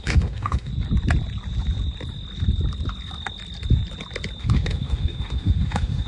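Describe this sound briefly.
Peccaries chewing and crunching dried corn kernels.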